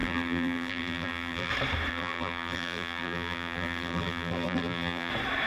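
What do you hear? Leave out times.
Hockey skates scraping and carving on rink ice, with several sharp knocks of puck and stick.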